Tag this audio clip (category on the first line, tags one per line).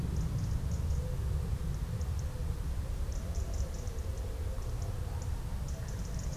Soundscapes > Nature
field-recording
natural-soundscape
raspberry-pi
phenological-recording
meadow
soundscape
nature
alice-holt-forest